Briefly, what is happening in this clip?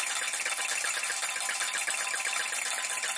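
A PM Research #3 flame licker vacuum engine running fast and driving a model gold battery stamper by a belt, making a rapid, steady mechanical clatter. It holds an even pace throughout.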